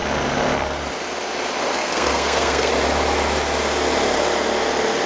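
Toro S-200 snowblower's two-stroke engine running at its fixed speed just after a pull start, with a brief sag about a second in before it settles and runs steadily. It is running on fresh oil-gas mix after the stale fuel was cleaned out of the tank.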